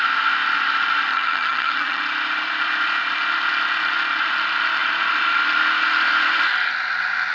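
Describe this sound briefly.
Motorcycle riding sound: the engine runs steadily under way, mixed with wind rush on the microphone.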